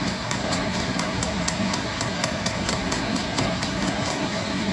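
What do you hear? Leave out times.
Fingernails scratching a dry, flaky scalp through coily natural hair.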